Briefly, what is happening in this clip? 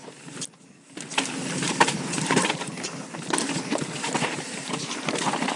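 Yeti SB4.5 mountain bike riding over rock: tyres rolling and crunching on sandstone and loose stones, with many sharp clicks and knocks from the bike as it rattles through the rough ground.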